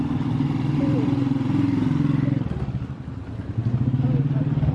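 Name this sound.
motorcycle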